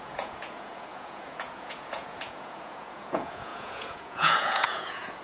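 Handling noise from a camera being moved: a scatter of light clicks and knocks, then a louder rustle about four and a half seconds in, over a faint steady background.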